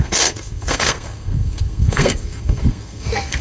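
A handful of separate sharp clicks and knocks from hands and hardware being handled around the fuel injector control module in a truck's engine bay.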